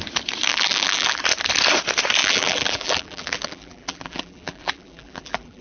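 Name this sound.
card wrapper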